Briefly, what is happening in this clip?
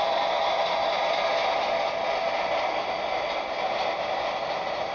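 HO-scale model diesel locomotives running slowly on the layout track, a steady whirring hum with light rattle.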